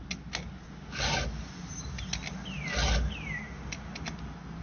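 STIHL 2-in-1 file guide stroked along a chainsaw chain. Its round file sharpens a cutter tooth while its flat file dresses the depth gauge. Three rasping file strokes, under two seconds apart, with light clicks in between.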